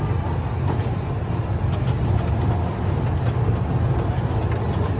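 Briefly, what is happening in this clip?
Steady low rumble of a small ride-on kiddie train in motion, heard from aboard one of its open carriages.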